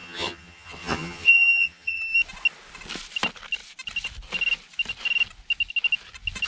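Handheld metal-detector pinpointer probe beeping in a single high tone as it is worked through dry grass and soil. After two longer tones, short beeps come faster and faster until they nearly run together near the end, as the tip closes in on the buried metal target. Scratchy rustling and clicks of the probe and glove in the grass come between the beeps.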